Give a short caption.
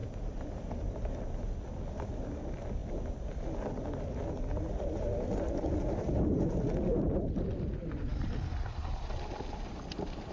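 Heavy wind buffeting on the microphone while riding an electric bike: a steady low rumble throughout.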